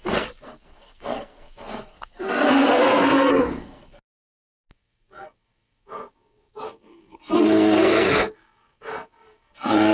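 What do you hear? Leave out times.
Grizzly bear vocalising: a string of short grunts and huffs.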